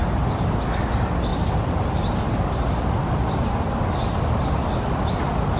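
Hawfinch giving a run of short, high, sharp calls, about two a second, over a steady low background rumble.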